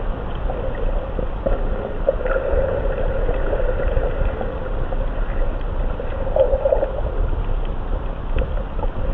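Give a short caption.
Muffled underwater sound picked up by a camera held under the sea.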